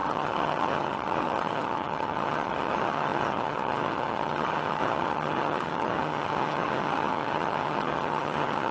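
Steady road and tyre noise of a car cruising at about 110 km/h on the motorway, heard from inside the cabin, with no changes in level.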